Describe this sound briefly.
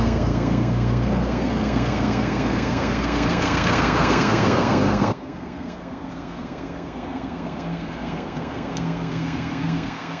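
Classic cars driving past one after another on a cobbled street, their engines and tyre noise swelling and fading with each car.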